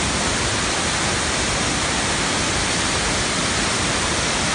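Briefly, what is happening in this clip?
Khlong Lan Waterfall's water crashing down onto the rock below: a loud, steady rush of falling water.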